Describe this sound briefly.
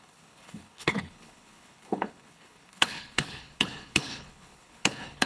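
Hammer tapping on small metal diesel-engine parts.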